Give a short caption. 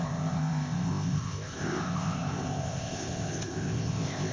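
Suzuki 4x4's engine held at high revs under load as it claws up a muddy stream bank on a tow strap.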